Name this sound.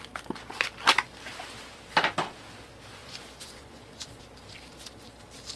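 plastic wrapper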